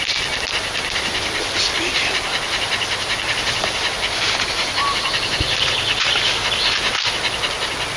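Border collie–kelpie cross panting fast and steadily, worked up from high-energy trick training. A few sharp clicks cut through it, the loudest near the end.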